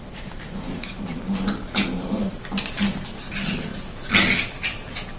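Pembroke Welsh corgis growling in play, a run of short low growls, with one louder, sharper cry about four seconds in.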